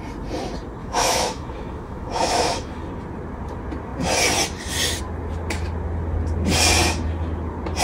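A boulderer's short, forceful breaths through pursed lips while climbing an overhang: about six sharp exhalations a second or so apart, one with each hard move.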